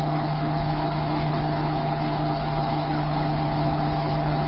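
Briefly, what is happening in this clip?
Sharp Carousel microwave oven running with a tomato cooking inside: a steady hum.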